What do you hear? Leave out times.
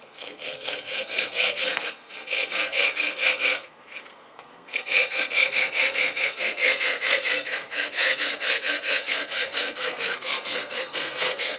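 A fine-toothed flush-cut handsaw cutting off the wooden wedge and handle end flush with the top of an axe head, in quick, even back-and-forth strokes with two short breaks.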